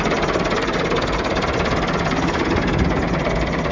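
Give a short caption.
IMT 577 DV tractor's diesel engine running steadily, the tractor working a three-shank subsoiler.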